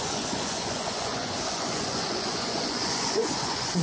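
Rocky stream rushing over boulders, a steady wash of water. Two short bumps from the camera being handled come near the end.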